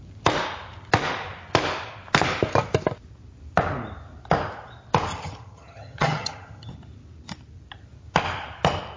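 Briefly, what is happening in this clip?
Firewood being split.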